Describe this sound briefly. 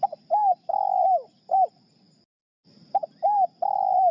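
Spotted dove cooing: a phrase of three or four low coos.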